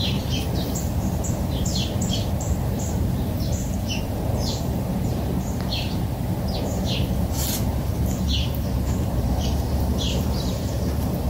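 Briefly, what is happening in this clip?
Songbirds chirping faintly.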